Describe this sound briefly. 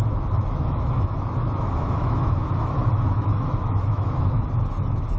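Car driving slowly through a road tunnel, heard from inside the cabin: steady engine and tyre noise, heaviest in the low range.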